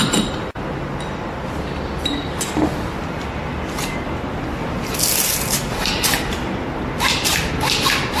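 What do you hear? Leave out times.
Small handling sounds of laboratory glassware at a bench.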